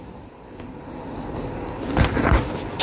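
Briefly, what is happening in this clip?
A kitten playing with a hoodie drawstring.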